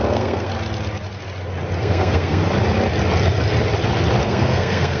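Demolition derby car engines running hard, a car spinning its wheels on dirt. The engine noise eases briefly about one and a half seconds in, then comes back.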